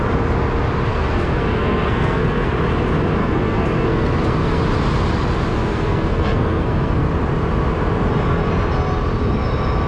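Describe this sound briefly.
Steady road traffic noise: a continuous wash of passing vehicles, heaviest in a low rumble, with no single event standing out.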